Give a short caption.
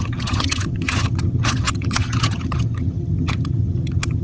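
Clear plastic packaging crinkling as it is handled, with irregular crackles throughout, over a steady low hum.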